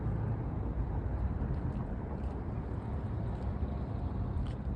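Steady low rumble of wind buffeting the microphone while riding a bicycle along a paved path, with a few faint clicks.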